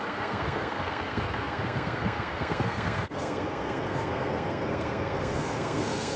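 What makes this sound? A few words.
car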